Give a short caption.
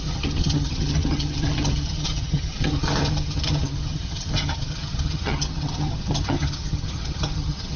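Scattered small clicks and crackles of cooking at a metal wood stove, with the sizzle of meat on a skewer and a few louder knocks of handling.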